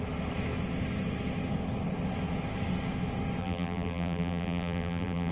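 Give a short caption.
A John Deere S660 combine harvesting soybeans, its engine and threshing machinery running in a steady drone.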